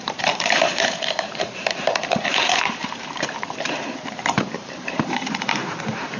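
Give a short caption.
Golden retriever biting and chewing a raw green bell pepper.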